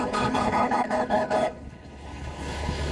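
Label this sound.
truck horn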